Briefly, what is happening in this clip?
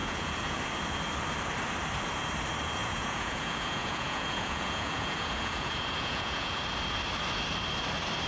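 Steady wind rushing and buffeting over the microphone at the top of a tall open tower, with a faint constant high whine running underneath.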